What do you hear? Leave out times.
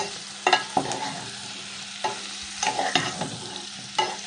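Wooden spoon stirring and scraping in a non-stick pot of onions frying in oil, with a light sizzle and frequent sharp knocks of the spoon against the pot.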